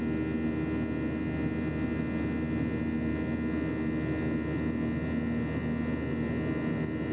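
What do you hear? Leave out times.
Cabin noise of a Boeing 737-800 in flight: the steady drone of its jet engines and airflow, with several steady whining tones.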